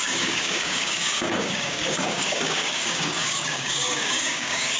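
Radio-controlled monster trucks launching off the start line and racing down a concrete track, their drivetrains and tyres running loudly. The sound starts suddenly and holds steady.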